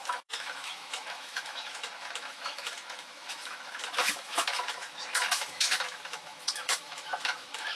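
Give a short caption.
Scattered clicks, taps and light metallic clatter from a metal light-switch back box, its fittings and hand tools being handled during wiring.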